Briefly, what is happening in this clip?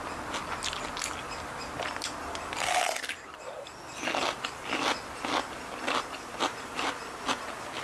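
Close-up crunching of a raw red radish being bitten and chewed: a rapid run of crisp crunches.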